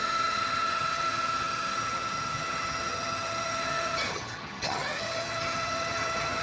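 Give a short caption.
Portable geotechnical drill rig's motor running with a steady high-pitched whine.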